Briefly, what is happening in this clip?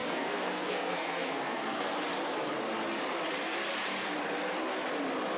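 Several winged 410 sprint cars' V8 engines running hard around a dirt oval, their pitch rising and falling as they pass.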